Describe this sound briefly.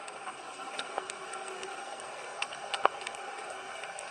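Underwater sound picked up through a camera housing: a steady hiss with scattered faint clicks.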